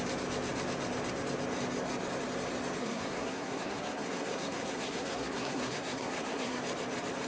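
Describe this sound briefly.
Prismacolor colored pencil rubbing steadily back and forth on paper, a faint, continuous scratchy sound as a new colour is layered over earlier ones to blend them.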